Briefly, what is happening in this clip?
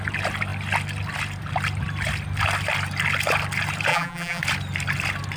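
Hands sloshing and splashing in shallow muddy water in short bouts, as a man gropes in the mud for fish by hand. A steady low hum runs underneath.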